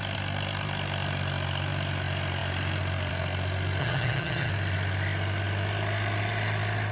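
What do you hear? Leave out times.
Tractor diesel engine running steadily at a constant speed.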